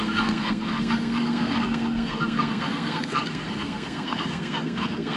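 Fishing reel being wound while a lure is retrieved: a faint, steady whirr with quick, light ticking.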